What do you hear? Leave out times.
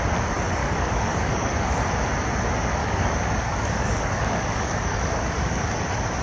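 Steady outdoor rumble and hiss.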